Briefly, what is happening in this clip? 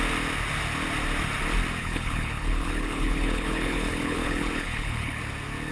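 Suzuki DR-Z dual-sport motorcycle's single-cylinder four-stroke engine running under way.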